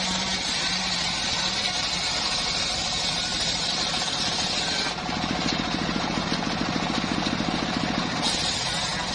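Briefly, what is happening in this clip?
Homemade engine-driven circular sawmill running steadily as wooden boards are fed through its large blade: an engine hum under the saw's hiss.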